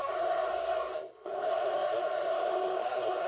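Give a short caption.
Steam locomotive chime whistle blowing several steady notes together: a faint short toot, two long blasts with a brief break between them.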